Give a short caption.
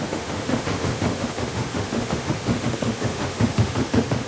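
Paddle steamer's paddle wheels thrashing the water: a dense, uneven churning with many quick pulses, heaviest in the low end.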